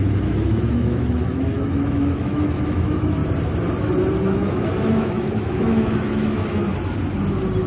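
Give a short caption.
Street traffic.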